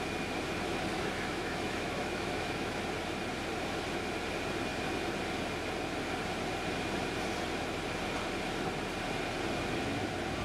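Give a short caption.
Cabin of a 2011 Orion VII hybrid transit bus: a steady drivetrain hum with a thin high whine.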